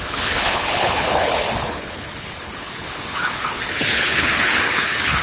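Ocean surf breaking and washing on a beach: a steady rush of waves that swells and eases slowly.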